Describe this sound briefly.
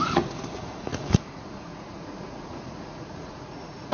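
Button presses on an Epson WF-2750 printer's control panel: a few short clicks and knocks.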